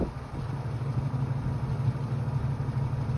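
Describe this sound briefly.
Jeep Wrangler's 4.0-litre straight-six idling steadily.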